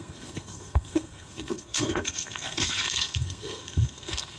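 Bamboo sticks and hands handling a cotton mattress: scattered light taps, clicks and rustles, the sharpest about two seconds in and again a second later.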